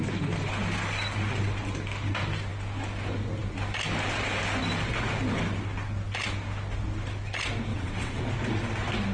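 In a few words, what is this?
camera shutter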